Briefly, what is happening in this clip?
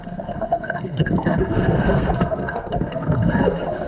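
Scuba diver breathing through a regulator underwater.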